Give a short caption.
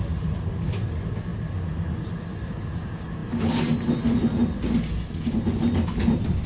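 A Vienna tram heard from inside the car while it runs along the street.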